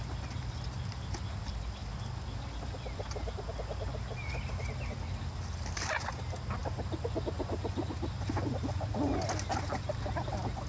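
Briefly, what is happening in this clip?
Hens clucking softly and now and then inside a chicken tractor.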